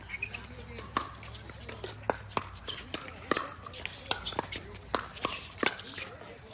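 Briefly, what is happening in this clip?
Pickleball paddles hitting a plastic pickleball during rallies: many sharp pops at irregular intervals.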